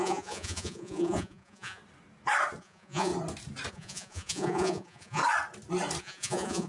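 Young puppy barking and yipping repeatedly, short barks about every half second to a second, echoing in an empty bathtub.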